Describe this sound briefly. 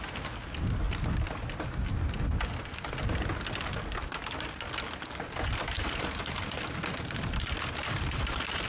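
Heavy rain falling steadily, with several low rolls of thunder.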